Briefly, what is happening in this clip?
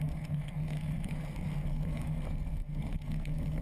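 Steady engine drone from the towing jet ski, under the rush of wind and water spray against the Hobie Tandem Island sailing kayak in stormy seas.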